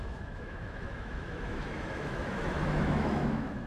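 A car passing along a city street, growing louder to a peak about three seconds in and then fading, over steady traffic noise.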